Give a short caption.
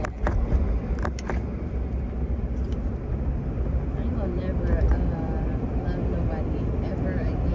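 Steady low rumble of a car's road and engine noise heard inside the cabin, with indistinct voices now and then and a few sharp clicks.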